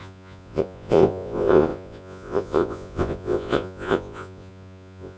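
A run of small, irregular clicks and crunchy knocks from hands handling a bottle of decal softener and its cap, the sharpest click about a second in.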